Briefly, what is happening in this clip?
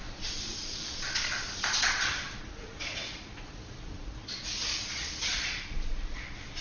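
Dupli-Color aerosol spray-paint can spraying paint in several long hissing passes with short pauses between them, a quick coat going onto plastic trim.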